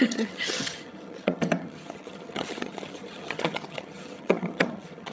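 Plastic film packaging crinkling, followed by a scattering of sharp clicks and knocks as hard plastic food containers and their lids are handled on a table.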